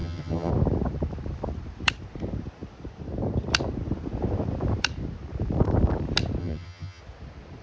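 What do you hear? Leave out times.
Farrier's nail puller working the nails out of a worn horseshoe on a hoof.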